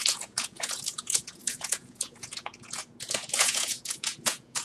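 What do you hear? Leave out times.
Foil trading-card booster pack wrapper crinkling and tearing as it is twisted and ripped open by hand: a dense, irregular run of quick crackles.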